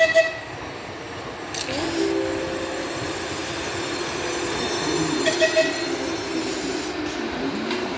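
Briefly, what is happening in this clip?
A České dráhy 'Peršing' electric locomotive hauling a passenger train past into the station.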